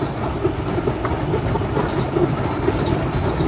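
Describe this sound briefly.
Fast-flowing brown water rushing and churning in a channel, a loud steady noise of running water.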